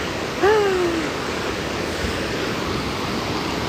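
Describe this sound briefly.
Steady rushing of the Storforsen rapids on the Pite River, an even wash of white-water noise.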